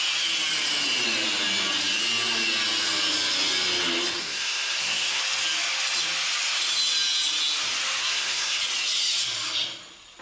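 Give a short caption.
Angle grinder cutting a piece of steel down by about a quarter inch: a steady loud hiss of disc on metal, the motor's pitch sagging and recovering as the disc bites.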